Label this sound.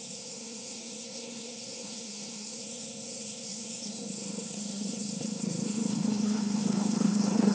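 hiss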